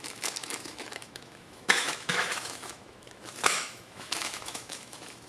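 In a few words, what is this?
plastic bag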